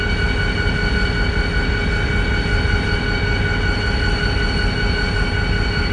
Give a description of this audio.
Norfolk-Southern Engine #3471 at idle on the tracks in front of the train station in Gainesville, Ga